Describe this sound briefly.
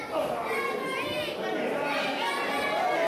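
Wrestling crowd, children's voices among them, shouting and chattering in a large hall.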